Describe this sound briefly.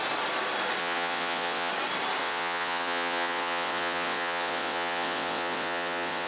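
A MAN 8x8 army truck's diesel engine running as the truck drives by, with a whining tone over the engine noise.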